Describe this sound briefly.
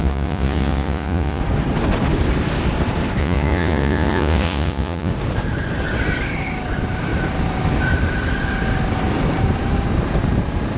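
A go-kart engine runs at speed, its pitch sliding up and down as the kart slows for corners and accelerates out of them, over a heavy steady rumble.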